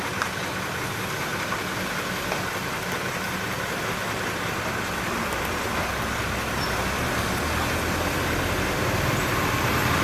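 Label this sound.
diesel engine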